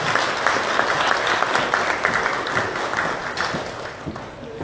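Audience applauding, with one clapper close by standing out in a steady beat of about three claps a second; the applause dies away over the last second or so.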